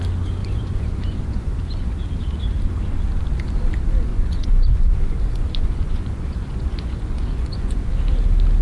Small fishing port, Small fishing village, dog, bird, Binaural recordings, Sony PCM D100+ Soundman OKM II